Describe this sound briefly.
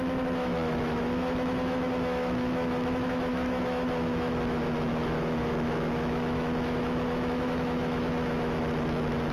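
An engine running at a steady high speed, very loud and distorted.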